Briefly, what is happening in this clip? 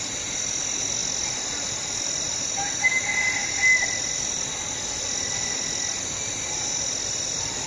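Steady high-pitched insect chorus, pulsing in a slow, even rhythm over a fainter unbroken tone.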